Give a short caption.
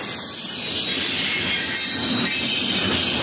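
Double-stack intermodal freight train's well cars rolling past, steel wheels rumbling and clacking steadily over the rails, with a thin high wheel squeal coming and going.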